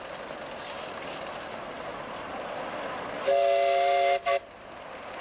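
Miniature live-steam locomotive running with a steady hiss, then its steam whistle sounds a chord of several notes: one blast of just under a second about three and a half seconds in, followed at once by a short second toot.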